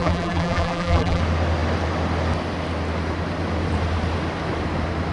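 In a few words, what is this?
ship engine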